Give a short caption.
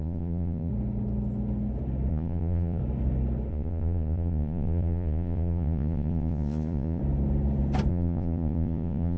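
Car engine and road noise heard from inside the cabin while driving at a steady speed: a steady low hum with a few held engine tones.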